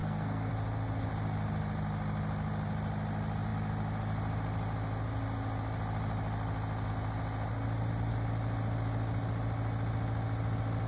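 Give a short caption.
John Deere 2850 tractor's four-cylinder diesel engine running.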